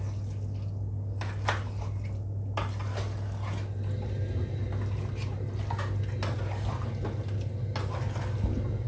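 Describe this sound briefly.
Wooden spoon stirring raw chicken pieces and sliced onions in a clay cooking pot: soft wet squelching with scattered light knocks and scrapes of the spoon against the pot.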